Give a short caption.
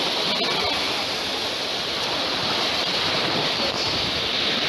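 Small Black Sea waves breaking and washing up a shallow shore.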